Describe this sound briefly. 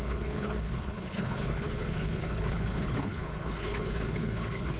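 Outboard motor running steadily, driving a small aluminium boat in toward a snagged fish.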